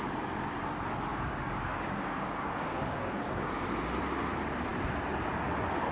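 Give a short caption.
Steady road traffic noise, a continuous rush of passing cars.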